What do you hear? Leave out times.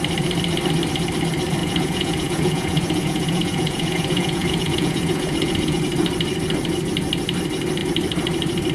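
Home-made rocking-beam model steam engine running on compressed air.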